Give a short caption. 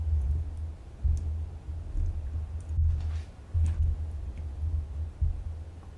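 Silicone spatula stirring egg yolks into thick condensed milk in a saucepan: irregular soft clicks and low knocks of the spatula against the pan, with a few sharper taps.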